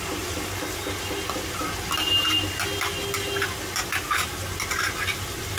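Onion paste and whole spices sizzling steadily in hot oil, with a run of sharp clicks and scrapes, thickest from about one and a half to four and a half seconds in, as a steel ladle scrapes garlic paste off a ceramic bowl into the pot.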